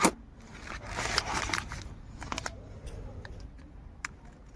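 Handling noise from a DJI Action 2 camera and its front-screen battery module being fitted together by hand. There are two sharp plastic clicks right at the start, then rustling about a second in and scattered light taps.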